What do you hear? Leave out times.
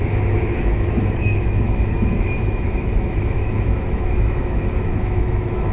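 KTX high-speed train running at speed.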